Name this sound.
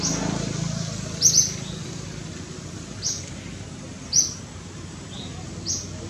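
bird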